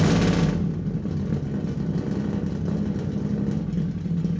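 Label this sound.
motorcycle engine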